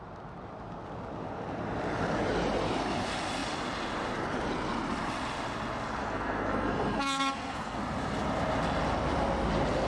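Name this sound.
truck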